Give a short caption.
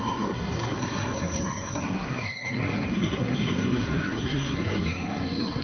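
Freight train of covered hopper cars rolling past close by: a steady rumble of steel wheels on rail, with high wheel squeals that slide in pitch through the first two-thirds.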